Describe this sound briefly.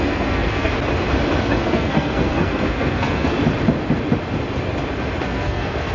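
Freight train's cars rolling past at steady speed: a continuous rumble with wheels clicking over the rails.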